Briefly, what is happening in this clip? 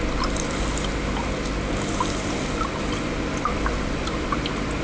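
Water in a turtle tank trickling and dripping, over a steady low hum, with many small scattered ticks.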